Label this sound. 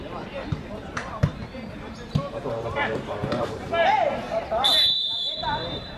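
whistle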